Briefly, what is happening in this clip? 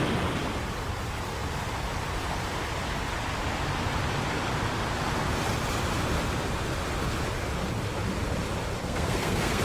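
Sea surf.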